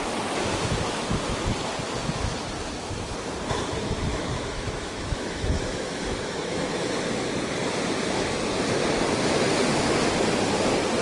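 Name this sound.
ocean waves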